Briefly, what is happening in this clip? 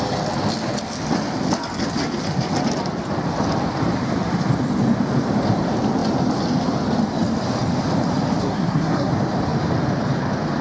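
Vintage freight tram, an old motor car hauling loaded open flat wagons, rolling along street tramway track: a steady running noise of wheels on rail and the moving train.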